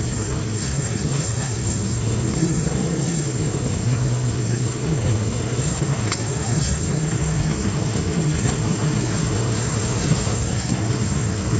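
Steady low rumble of motor-vehicle engine noise, rising and falling slowly in pitch, with a constant high-pitched whine over it.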